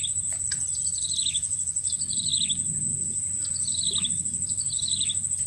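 A bird repeatedly sings short, falling whistled phrases over a steady high-pitched insect drone. Near the end, a quicker run of short chirps follows, about two a second.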